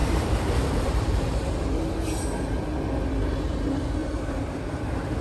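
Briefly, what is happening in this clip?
Freight train of autorack cars rolling steadily past at a grade crossing: a continuous rumble of steel wheels on the rails.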